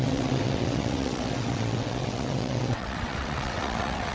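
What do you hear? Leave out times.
City road traffic: a motor vehicle's engine running close by with a steady low hum.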